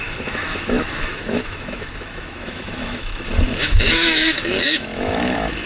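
KTM 250 XC-W two-stroke dirt bike engine running and revving on a rough woods trail, the pitch rising and falling with the throttle. About three and a half seconds in there is a louder, higher-pitched blast of revving with a few low thumps from the bumps.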